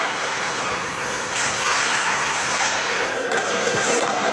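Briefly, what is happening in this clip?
Ice hockey play: a steady hiss of skates scraping the ice, broken by about five sharp clacks of sticks and puck.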